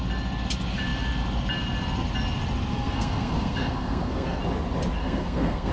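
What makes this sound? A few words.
freight train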